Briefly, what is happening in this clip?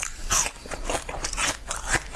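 Close-up crunching and chewing: a person biting into and eating a large yellow slab of food studded with black seeds.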